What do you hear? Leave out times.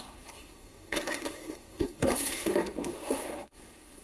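Kitchen sounds of getting a drink.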